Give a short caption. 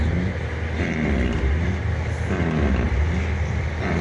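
Big-rig diesel engines running steadily as trucks pass.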